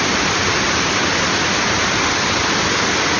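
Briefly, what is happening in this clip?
Steady rush of a rocky river tumbling over boulders in the gorge below.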